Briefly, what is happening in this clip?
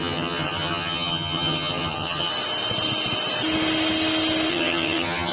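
Electric hand mixer beating cream cheese batter in a glass bowl.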